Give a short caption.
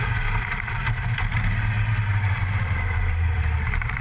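Cruiser motorcycle engine running steadily under way, with wind rushing over the bike-mounted microphone.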